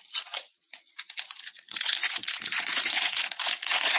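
Plastic-foil wrapper of a trading card pack being handled and torn open. It starts as a few scattered crackles, then crinkles continuously from about two seconds in.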